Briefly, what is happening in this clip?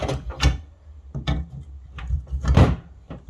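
Irregular metal clicks and knocks from a screwdriver working on a fuel pump and sender assembly, the metal hanger knocking on the bench.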